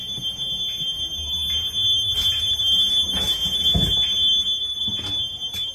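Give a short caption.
Steady high-pitched whine inside a passenger train coach, unbroken, over a low rumble.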